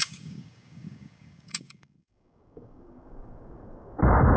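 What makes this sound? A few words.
gunshot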